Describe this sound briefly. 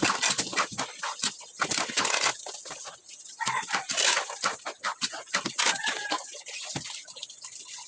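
Steel ladle scraping and clattering in a steel wok while sliced hot dog and corned beef fry with a sizzle.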